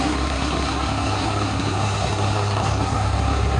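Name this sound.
tractor engine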